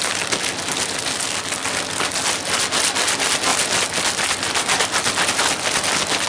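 Ziploc plastic bag holding water, socks and underwear, crinkling and crackling steadily as it is rolled and kneaded by hand to rinse the laundry.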